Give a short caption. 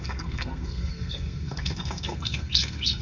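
A pig slurping and chomping watery feed with cabbage leaves from a metal bowl.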